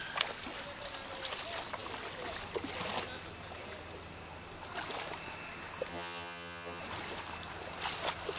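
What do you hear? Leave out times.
Rain falling on a flooded street, with water sloshing and irregular small splashes and taps.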